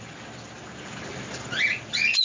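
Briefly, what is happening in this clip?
Lovebirds chattering.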